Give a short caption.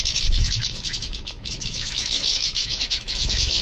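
Flock of finches, mostly European goldfinches, twittering and singing together in a dense, unbroken high chatter.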